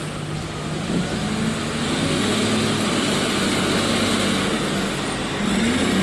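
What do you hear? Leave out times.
Heavy diesel engines of loaded log trucks: one drones steadily.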